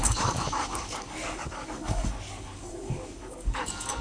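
Black Labrador panting while playing tug with a rope toy, with a few low thumps.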